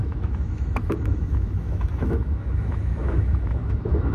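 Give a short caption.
JR East E233 series 8000 subseries electric commuter train running at speed, heard from inside the driver's cab: a steady low rumble of wheels on rail with scattered clicks over the track.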